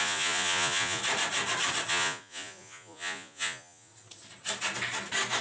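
Hand saw cutting a wooden ceiling-frame batten, with quick, even rasping strokes, about six a second. The sawing stops for about two seconds in the middle, then starts again.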